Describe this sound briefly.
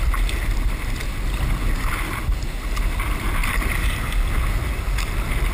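Kayak paddling heard faint and muffled through a sealed action-camera housing: light water splashes and drips from the paddle over a steady low rumble.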